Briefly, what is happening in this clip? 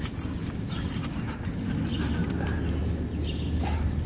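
Border collie playing with a wooden stick.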